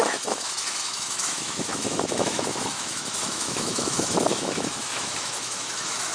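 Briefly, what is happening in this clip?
Motorized overhead roll-up door rolling down.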